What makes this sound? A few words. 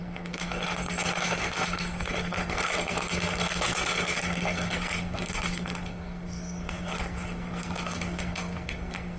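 packet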